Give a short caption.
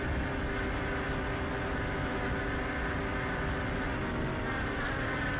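Aosenma CG035 quadcopter's motors and propellers running with a steady multi-tone whine.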